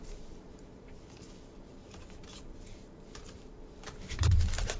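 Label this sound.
card pack wrapper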